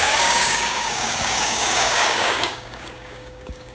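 Allen & Roth cordless dual-layer shade moving its sheer layer after the push button is pressed: a steady hiss and whir of the mechanism and fabric traveling, lasting about two and a half seconds, then fading away.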